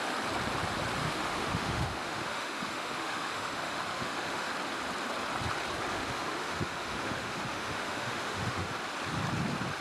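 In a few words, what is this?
stream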